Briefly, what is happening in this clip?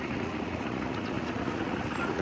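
Construction machinery engine running steadily: a continuous low, rough drone that slowly grows a little louder.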